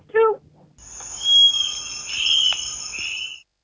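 A high, whistled, bird-like call lasting about two and a half seconds, given for the black-spotted bare-eye, its pitch wavering a little. A short click falls near the middle of it.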